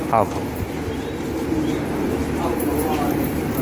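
Domestic pigeons cooing in a steady low murmur.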